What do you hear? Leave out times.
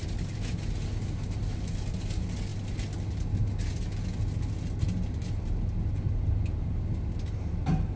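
Schindler lift car travelling, with a steady low hum of the ride throughout.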